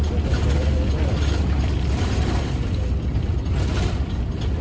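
Steady low rumble of engine and road noise, heard from inside a moving road vehicle.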